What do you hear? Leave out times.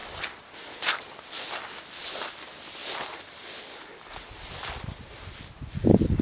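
Footsteps through long grass.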